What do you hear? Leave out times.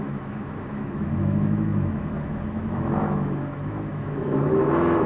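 Car engine running, rising and falling in pitch a few times as if revved, heard from inside a stationary car's cabin.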